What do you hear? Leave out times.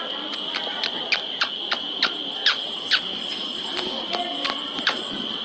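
Steady, high-pitched insect chirring.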